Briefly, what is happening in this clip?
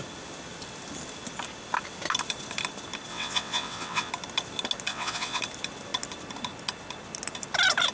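Metal spatulas scraping and clinking irregularly against a large iron griddle plate as instant noodles, cabbage and bacon are stir-fried, over a light sizzle.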